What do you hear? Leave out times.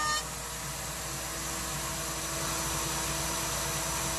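Table-mounted router running with a chamfer bit.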